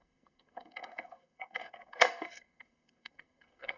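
Hands handling card stock and a plastic craft case on a cutting mat: scattered light rustles and clicks, with one sharper clack about two seconds in.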